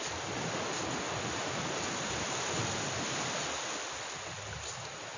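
A steady rushing noise, like outdoor wind or surf, that swells for a few seconds and then eases off, with a faint high hiss over it.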